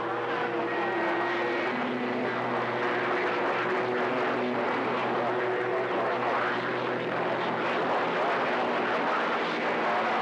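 CB radio receiver hissing with static and band noise while tuned for skip, with faint steady whistling tones sitting under the hiss.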